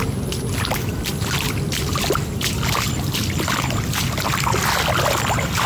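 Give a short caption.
Wind rumbling on the microphone.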